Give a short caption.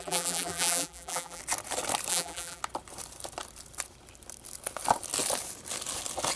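Clear plastic shrink wrap being torn and peeled off a Blu-ray case, crinkling in irregular bursts.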